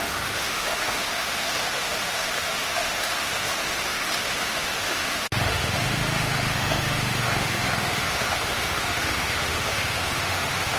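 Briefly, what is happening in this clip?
Water rushing and churning steadily in a large whirlpool vortex.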